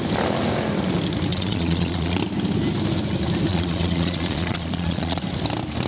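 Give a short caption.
A procession of heavy touring motorcycles running past at parade pace, a steady engine drone with individual bikes swelling and fading as they pass.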